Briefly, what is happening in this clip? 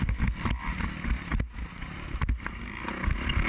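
Motocross dirt bike engine on the move, revving up and dropping again and again as the rider shifts and brakes through the track's turns. Heavy wind buffeting on the microphone and frequent short knocks from the bumpy track run through it.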